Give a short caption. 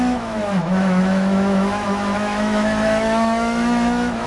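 Race car engine heard from inside the cabin, pulling hard through the gears.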